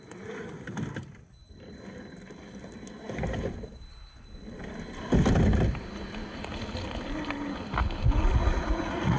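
Traxxas TRX4 scale RC crawler with a 550-size brushed motor driving over trail ground: a faint motor and gear whine through the later part, with scrabbling and uneven knocks, the loudest thump about five and a half seconds in.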